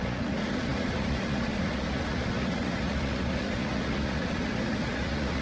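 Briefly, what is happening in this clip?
Steady whirring hum of running cooling fans, with a constant low tone beneath.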